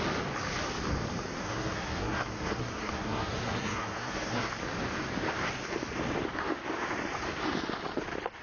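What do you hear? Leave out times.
Strong wind buffeting the microphone: a loud, rough rushing that gusts and drops back, with a few brief lulls.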